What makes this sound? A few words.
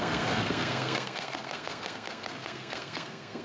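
airsoft gun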